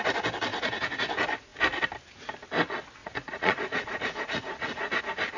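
A hand blade scraping and shaving the end of a dry spruce shovel handle in quick repeated strokes, with a short pause near two seconds in. This is fine-tuning the handle end, taking off high spots so it sits snugly in the shovel's socket.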